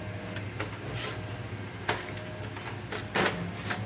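Hard plastic parts of a computer's rear housing being handled and fitted: a few scattered light clicks and taps, with a louder knock about three and a half seconds in, over a steady low hum.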